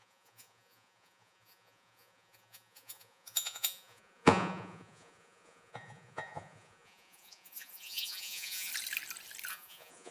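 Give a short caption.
Small clinks as pliers lift a rusty horseshoe out of a plastic tub of liquid.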